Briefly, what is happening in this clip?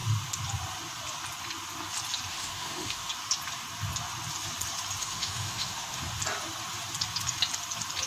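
Chicken pakoras in gram-flour batter deep-frying in hot oil in a wok: a steady sizzling hiss with frequent small pops and crackles.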